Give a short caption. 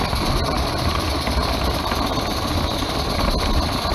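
Steady rumble and rattle of a live-steam garden railway train running, heard from a camera riding on one of its wagons: wheels rolling on the track with a steady hiss above.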